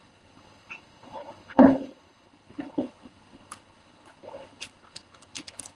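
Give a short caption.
Handling noises on a wooden cutting board as shiitake caps are brushed with sauce and set down.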